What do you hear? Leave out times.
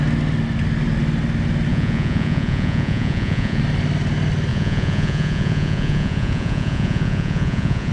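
Motorcycle engine running at low town speed, heard from the rider's seat.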